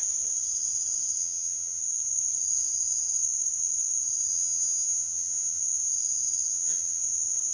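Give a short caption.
A steady, high-pitched chorus of forest insects.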